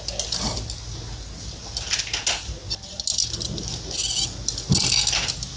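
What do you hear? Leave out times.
Clear plastic clothes hangers with metal hooks clicking and scraping on a metal clothing rail as they are pushed aside one at a time: scattered clicks.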